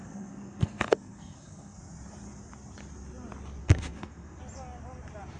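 Bicycle ride filmed handheld: a steady rumble of tyres and wind, with three quick sharp clicks about half a second in and one loud knock about three and a half seconds in.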